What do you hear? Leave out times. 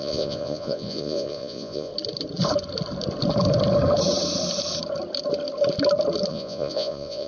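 Scuba diver breathing through a regulator underwater.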